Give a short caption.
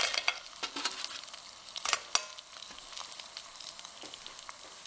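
Sea bream and garlic frying in olive oil in an enamelled cast-iron braiser, a steady sizzle.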